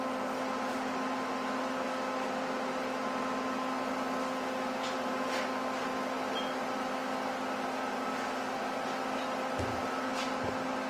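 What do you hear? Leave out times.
Electric arc welder laying beads on a steel square-tube frame: a steady hum.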